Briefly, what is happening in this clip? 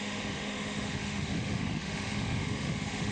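John Deere 8520's six-cylinder diesel engine running steadily while ploughing.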